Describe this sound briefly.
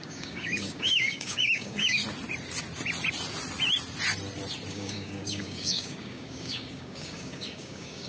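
Duckling peeping.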